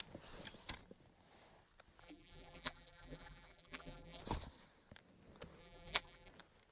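Handling noise from a baitcasting rod and reel held close to the microphone: scattered clicks and rustling, with two sharp clicks about three seconds apart.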